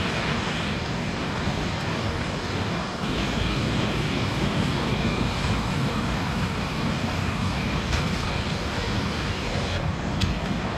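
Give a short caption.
Steady rushing of a flowing river.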